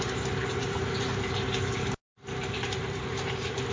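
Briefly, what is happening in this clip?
Sago pudding bubbling in a steel pot over a gas burner: a steady hiss and simmer under a constant low hum.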